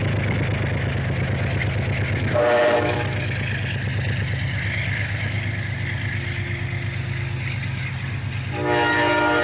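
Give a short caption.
Amtrak GE Genesis P32AC-DM diesel locomotive passing with its train of passenger cars: the diesel engine runs steadily under the wheel and rail noise.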